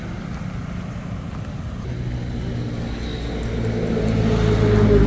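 Engine running with a steady low hum, growing louder over a few seconds and peaking near the end.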